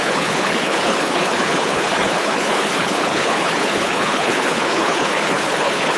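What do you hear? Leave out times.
Shallow mountain river rushing over and between boulders in small rapids: a steady, even rush of water with no breaks.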